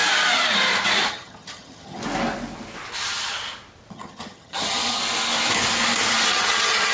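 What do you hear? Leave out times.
Cordless drill running in bursts, driving the screws that fasten a front splitter to the car's underside.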